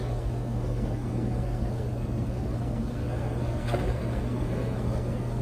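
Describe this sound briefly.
Backyard swimming-pool ambience: water trickling and splashing over a steady low hum, with a few short faint clicks.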